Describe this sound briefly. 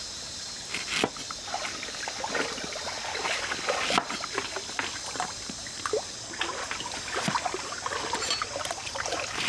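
Large knife chopping limes and chili peppers on a wooden cutting board: scattered sharp knocks of the blade on the wood, a few much louder than the rest, over a steady trickle of stream water.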